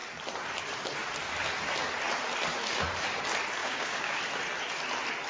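Audience applause: a few scattered claps at first, swelling within about a second into steady clapping from many hands, which starts to die down near the end.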